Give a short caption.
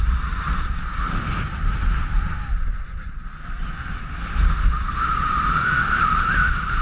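Wind buffeting a body-mounted action camera's microphone, with skis hissing and scraping over groomed snow during a downhill run.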